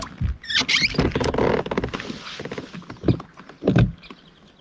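Knocks, scrapes and rustling of a landing net and gear being handled against a fishing kayak's hull, with a couple of heavier thumps, about one second and about three and a half seconds in.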